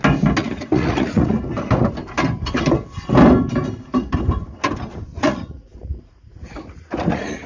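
Irregular knocks, thuds and scraping as a welded roping dummy's metal disc base is shoved and slid across a pickup truck bed. The loudest knock comes about three and a half seconds in.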